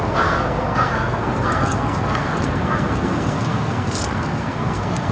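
A crow cawing six times in a steady series, about one and a half calls a second, over a steady low outdoor hum. A few small clicks follow in the middle.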